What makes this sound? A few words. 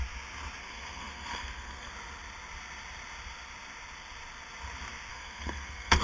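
wind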